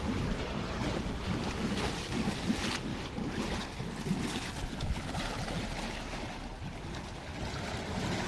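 Water churning and sloshing around a Nissan Safari Y60 bogged in deep water, with the engine running low underneath.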